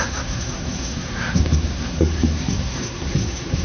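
Dry-erase marker writing on a whiteboard: a faint run of short strokes as letters and numbers are written.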